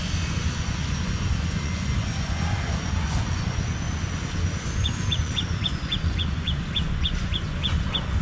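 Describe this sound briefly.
Steady low outdoor rumble.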